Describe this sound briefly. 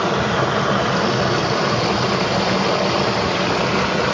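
Small torrent stream running over stones: a steady rush and gurgle of water.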